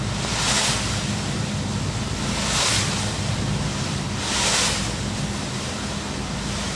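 A plastic costume swishing as the arms sweep it: swells of rustling whoosh about two seconds apart, one about a second in, then near three and near five seconds in, over a steady low hum.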